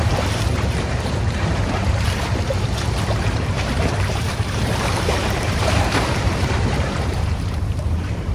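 Small waves lapping and washing against shoreline rocks in gentle swells, over a steady low rumble.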